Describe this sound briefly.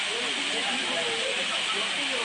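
Waterfall pouring onto rock close by: a loud, steady rushing hiss. People's voices talk underneath it.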